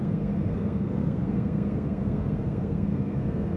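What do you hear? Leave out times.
Steady cabin noise of an Airbus A319 in flight, heard from a window seat by the wing: jet engine and airflow rush with a constant low hum, during the descent toward landing.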